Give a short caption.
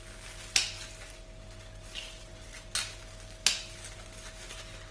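Potting soil rustling and scraping as a houseplant is repotted, in uneven swells, with a few sharp knocks, two of them loud, from the pot or tools, over a faint steady hum.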